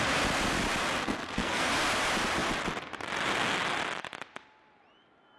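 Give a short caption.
Fireworks finale.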